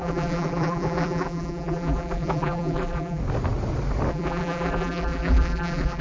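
Loud, steady wind buffeting the microphone of a motorcycle moving at road speed.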